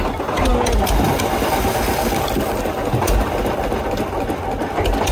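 Boat engine running steadily at low speed while a gill net is paid out over the side, with scattered knocks and thumps from the net and its floats against the deck.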